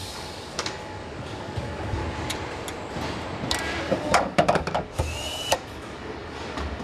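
Car assembly line at work: a steady machinery hum with scattered clicks and clanks of tools and parts, and a brief high power-tool whine a little past halfway.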